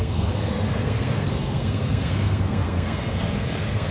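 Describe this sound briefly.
BNSF freight train running on the steep mountain grade: a steady heavy rumble of wheels on rail and locomotives.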